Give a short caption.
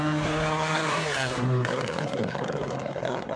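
Rally cars driving hard on a tarmac stage, one after another across several short clips. Engines rev high and drop back again and again as the drivers shift gears and brake for corners.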